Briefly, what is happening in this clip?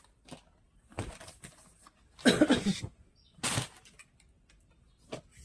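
Rustling and shuffling of clothes being handled and moved, coming as several short bursts.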